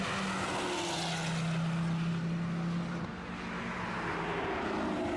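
Cars passing at speed on a wet race track: a steady engine note under the hiss of tyres on wet tarmac, loudest around a second in, dipping about three seconds in and then swelling again.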